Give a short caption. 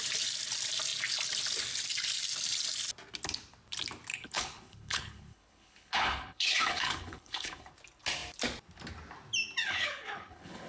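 Kitchen tap running into a sink while pork belly is washed by hand in a plastic basin.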